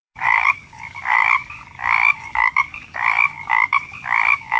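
A frog croaking: a steady series of about eight short, rasping calls, roughly one and a half per second, starting and stopping abruptly.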